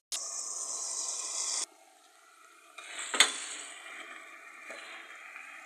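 Sizzling and rustling as chopped Swiss chard goes into a stainless steel pot of frying mince and onion, then a wooden spoon stirring it, with one sharp knock against the pot about halfway through.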